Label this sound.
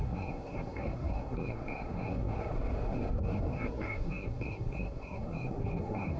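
variometer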